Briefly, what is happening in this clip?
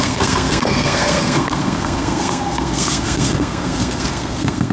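Small plastic toy figures being handled and set down on a wooden tabletop.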